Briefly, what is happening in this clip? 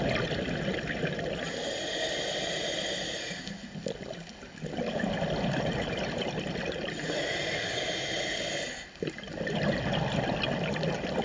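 A scuba diver breathing through a regulator underwater.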